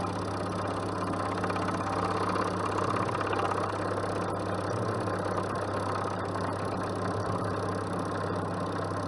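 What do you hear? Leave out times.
Milling machine running with an end mill cutting into the curved face of a round workpiece as it is wound round a quarter turn.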